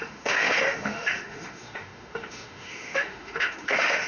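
Hydraulic engine crane being pumped by its handle, with metal clinking and rattling on each stroke as it lifts an engine. The loudest strokes come about half a second in and again near the end.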